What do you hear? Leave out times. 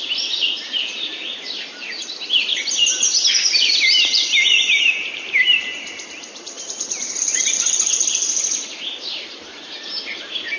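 Birdsong.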